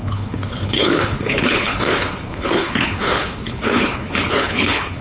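Kettle-cooked potato chips being bitten and chewed, a short dry crunch about three times a second, starting about a second in.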